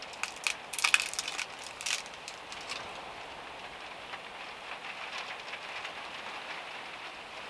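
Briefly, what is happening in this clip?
A metal utensil clicking and scraping against a nonstick frying pan as filling is spread over a crepe.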